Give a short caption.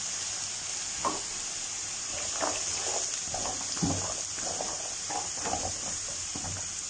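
Diced carrots and onions sizzling in oil in a frying pan, a steady hiss with a few short, light knocks of a utensil against the pan.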